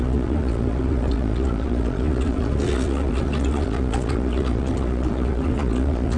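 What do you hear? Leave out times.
Beef broth pouring from a carton spout into a foil roasting pan of seasoned beef roasts, the stream splashing irregularly. A steady low hum runs beneath.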